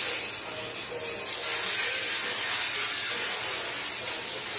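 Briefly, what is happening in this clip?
Commercial pre-rinse spray valve spraying water into a stainless steel dish sink.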